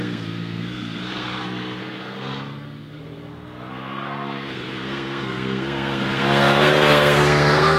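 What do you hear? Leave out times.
Ducati Panigale V4 sport bike's V4 engine revving hard through a series of corners. The pitch climbs on each burst of acceleration and drops away on the shifts and roll-offs.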